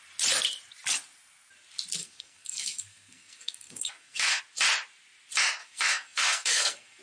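Strawberries being washed in a glass bowl of water and sliced with a knife on a cutting board: about ten short, crisp swishing and cutting strokes, the loudest in the second half.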